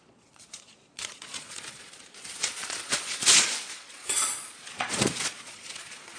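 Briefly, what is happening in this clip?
Irregular crinkling and rustling from handling, with several sharp knocks and a short run of quick clicks, while small potatoes are being sorted.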